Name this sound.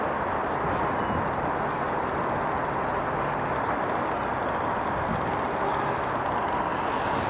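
ambience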